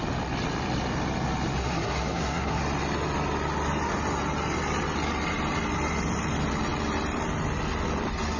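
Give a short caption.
Diesel tractor engine running steadily under load, hauling a trailer heaped with earth.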